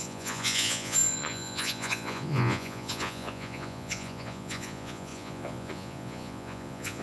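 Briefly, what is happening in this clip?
A person eating chicken wings: wet chewing, lip smacks and small mouth clicks, with a few louder clusters of biting.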